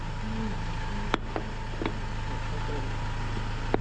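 Steady low hum with two sharp clicks, about one and a half seconds in and near the end, as a worn steering tie rod with its ball joint is handled.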